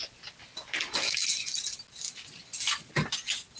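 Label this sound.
necklace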